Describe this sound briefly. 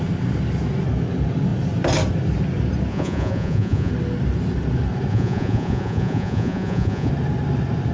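Cooking at a stove: metal utensils clinking against pans over a steady low hum.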